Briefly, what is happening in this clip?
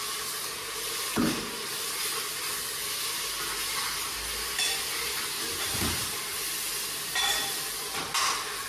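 Kitchen cookware sounds.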